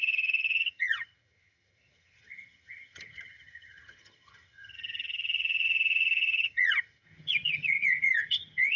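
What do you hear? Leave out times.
Common iora singing: three long, steady whistles, each ending in a quick downward slur, alternating with rapid runs of short rising notes.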